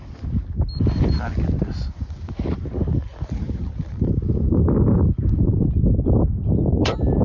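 Wind rumbling on the microphone, then one sharp crack about seven seconds in: an FX Impact M3 air rifle firing a slug at a prairie dog about 305 yards away.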